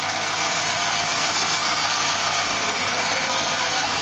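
Seam welding machine running as a sheet-metal shell is welded between its electrodes: a loud, steady buzzing drone with hiss.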